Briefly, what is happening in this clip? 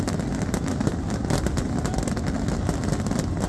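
Aerial fireworks finale barrage: shell bursts fired so densely that they merge into a continuous rumble packed with rapid cracks, without a break.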